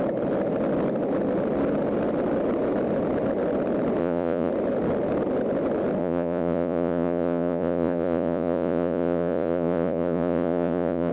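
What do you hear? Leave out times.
A vehicle running steadily along a gravel road, mixed with heavy wind noise on the microphone.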